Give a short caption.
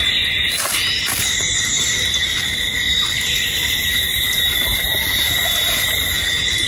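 A steady high insect drone at two pitches runs throughout.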